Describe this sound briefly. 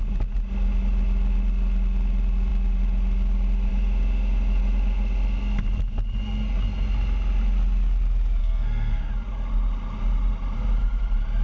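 Triumph Sprint ST 1050's three-cylinder engine running under way, with a heavy low rumble underneath. Its pitch rises and falls several times as the rider works the throttle through town.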